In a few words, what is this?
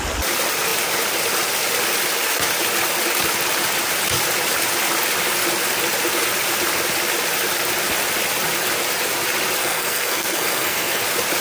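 stream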